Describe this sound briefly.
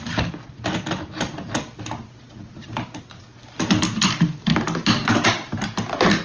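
Hard plastic scooter parts of a Morf Board clicking, tapping and knocking against each other and the deck as they are fitted together.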